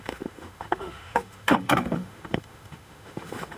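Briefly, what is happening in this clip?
Irregular wooden knocks and clatter as a sawn cedar round and its chunks are shifted and set down on rocks and driftwood, with a few louder knocks scattered through.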